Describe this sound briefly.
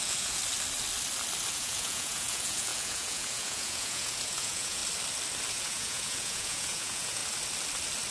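Heavy rain pouring down in a steady, loud hiss, with water running off a roof edge.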